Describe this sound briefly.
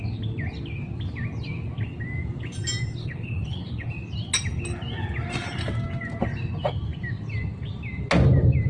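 A bird calls over and over, a run of short falling chirps.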